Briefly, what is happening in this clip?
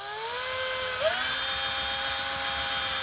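Cordless drill boring a 1/4-inch hole into a PVC sink drain pipe.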